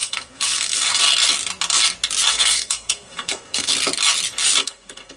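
Metal hand tools and small metal parts clattering and scraping: a run of irregular rasps and clinks, some lasting about a second, others short and sharp.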